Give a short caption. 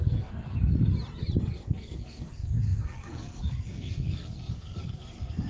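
Birds calling in a rapid series of short, high chirps, with a low, irregular rumble underneath.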